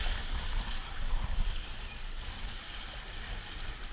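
Wind buffeting a cap-mounted camera's microphone over the steady wash of sea surf against rocks.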